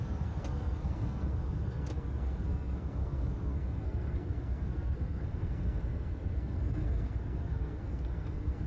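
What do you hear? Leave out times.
Steady low rumble of engine and tyre noise inside a moving passenger van's cabin, with a few faint clicks.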